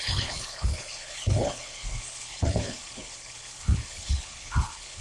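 Sliced onions and bell peppers sizzling in a hot skillet while being stirred with a spoon, which knocks and scrapes against the pan a dozen or so times at uneven intervals.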